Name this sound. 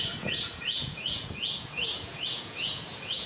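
bird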